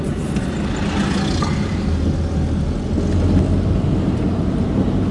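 Car engine and road noise heard from inside the moving car's cabin, a steady low drone.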